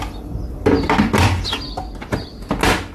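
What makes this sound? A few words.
food processor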